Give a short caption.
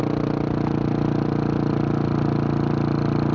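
A 2021 Husqvarna 701 Supermoto's single-cylinder engine, breathing through a Wings aftermarket exhaust, running steadily under way.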